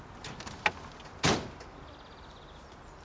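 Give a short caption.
Taxi doors being opened and shut: a few clicks and clunks.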